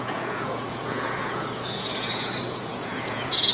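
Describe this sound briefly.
Eurasian blue tit singing.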